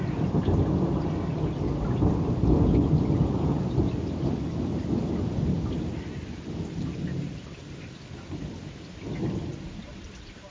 Rain with Thunder and Crow window atmo
atmo, birds, crow, field-recording, germany, nature, rain, summer, thunder, window